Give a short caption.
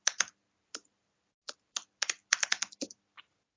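Typing on a computer keyboard: irregular runs of quick key clicks, broken by short pauses between words.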